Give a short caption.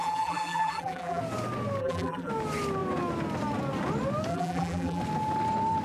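Fire engine siren.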